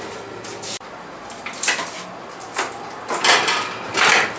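Handling noises at an open built-in kitchen oven as a plastic water bottle is put in to warm. A sharp click about half a second in, then four short knocks and rustles.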